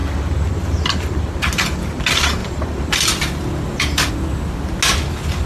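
Long-handled garden hoe chopping into and scraping the soil: a run of short, irregular strikes, the loudest about five seconds in.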